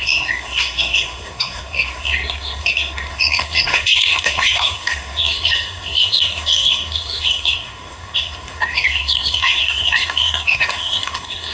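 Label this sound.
chicks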